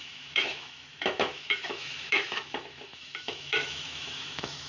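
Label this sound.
stirring pot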